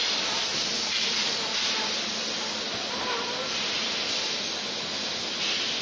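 Extrusion blow molding machine and bottle conveyor line running with a steady mechanical din. Short hisses of compressed air cut in: the loudest right at the start, another about a second later, and one more near the end.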